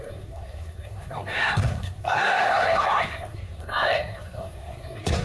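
A volleyball hit twice by hand during a rally, two sharp smacks about three and a half seconds apart. Voices shout between and after the hits.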